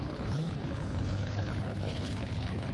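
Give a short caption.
Open-wheel race car's engine revving hard as the car climbs past, its pitch rising and dropping with each gear change.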